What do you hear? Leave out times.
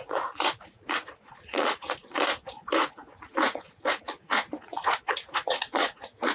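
Close-miked ASMR chewing and crunching of chili-coated stir-fried vegetables, including a broccoli floret: quick crisp crunches one after another.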